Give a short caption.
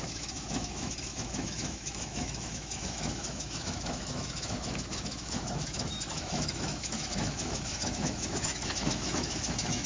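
Tractor-drawn Maschio Pitagora small square baler at work, running steadily with a dense mechanical clatter over the drone of the tractor's engine.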